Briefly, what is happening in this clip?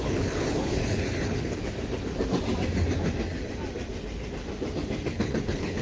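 Norfolk Southern SD70ACe locomotive horn: a short blast.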